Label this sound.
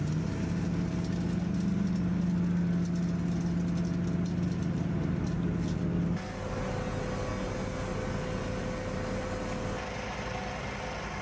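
concrete vibrator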